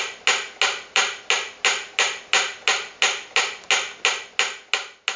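Mechanical pyramid metronome ticking at a quick steady beat of about three ticks a second, the ticks growing fainter near the end.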